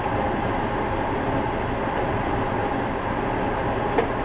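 Manual can opener being cranked around the rim of a can, a steady grinding noise.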